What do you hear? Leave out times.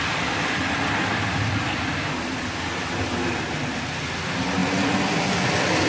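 Hornby 00 gauge model trains running on the layout's track.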